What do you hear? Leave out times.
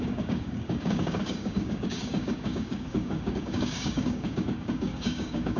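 Class 73 locomotive 73107 working a train uphill, heard from the train.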